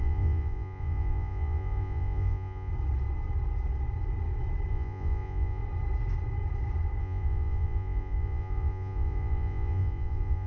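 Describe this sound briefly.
Uijeongbu light-rail train, a rubber-tyred VAL car, running at steady speed: a low rumble with a few steady whine tones from the drive, holding level pitch.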